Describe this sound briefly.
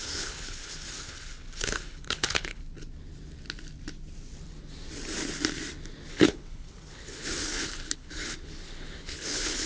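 A paddle hairbrush and fingers working through a long, thick beard right at a binaural dummy-head microphone.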